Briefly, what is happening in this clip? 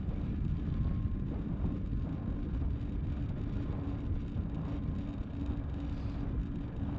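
Steady rush of wind over a GoPro's microphone on a bicycle coasting fast downhill.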